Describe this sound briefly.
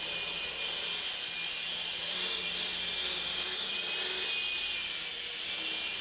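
Hirobo Quark micro electric RC helicopter in flight: a steady high-pitched motor and rotor whine that rises and falls slightly in pitch as it is flown about. Its rotor blades are repaired with five-minute epoxy.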